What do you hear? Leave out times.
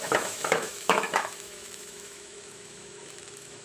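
Metal ladle scraping and stirring sliced onion, green chilli and garlic in hot oil in a kadai, with the oil sizzling.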